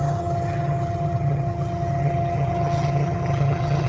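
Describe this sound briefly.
Diesel-electric freight locomotives working under power as the train approaches: a steady engine drone that grows gradually louder, with a constant whine over it.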